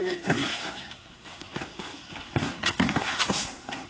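Pickup basketball on a concrete driveway: a ball bouncing and sneakers scuffing as players drive to the hoop, heard as a series of sharp thuds, the loudest between about two and a half and three seconds in. A voice is heard briefly at the start.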